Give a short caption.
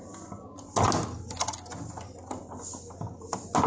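Scattered clicks and taps of hands handling the opened Roland Juno-Di keyboard's circuit boards, ribbon cables and plastic parts, with three louder knocks.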